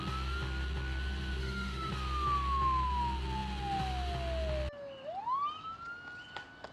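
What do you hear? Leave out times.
Siren wailing.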